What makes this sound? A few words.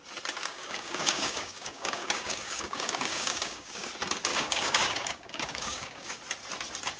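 packing paper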